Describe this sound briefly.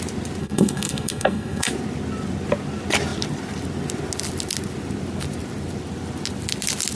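Small plastic packets crinkling and glitter and snowflake sequins pattering onto slime, in scattered clusters of sharp little crackles and clicks.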